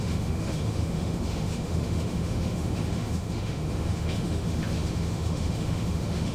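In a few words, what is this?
water tap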